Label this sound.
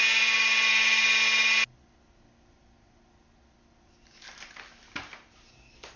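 buzz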